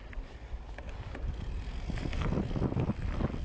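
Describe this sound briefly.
Wind rushing over an action camera's microphone as a mountain bike rolls fast down a dirt forest trail, with tyre noise and rattles and knocks from the bike over roots and bumps.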